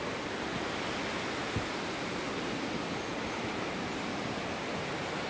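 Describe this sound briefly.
Steady rushing of a waterfall, an even roar of falling water that holds level throughout.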